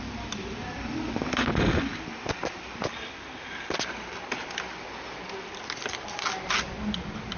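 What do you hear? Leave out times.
Handling sounds of vinyl wrap film being worked and trimmed by hand along car trim: scattered light clicks, taps and rustles.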